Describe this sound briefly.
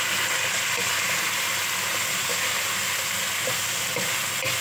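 Chicken pieces frying in a pan with lemongrass, chillies, tomato and onion, a steady sizzle.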